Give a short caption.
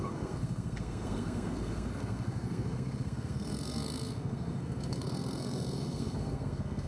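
Royal Enfield Classic 350's single-cylinder engine running at low speed with a steady, rapid beat.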